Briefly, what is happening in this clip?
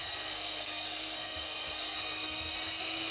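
Handheld electric mixer running steadily, its beaters whipping double cream into a whipped-cream topping.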